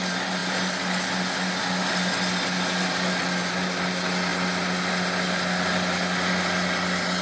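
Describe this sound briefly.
A Walker MD mower's Kubota D722 three-cylinder diesel engine running steadily at working speed while its front rotary broom sweeps the concrete, with a hiss of bristles over the engine note.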